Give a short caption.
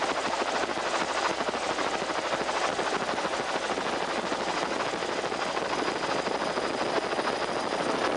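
Helicopter engine and rotor noise heard from on board.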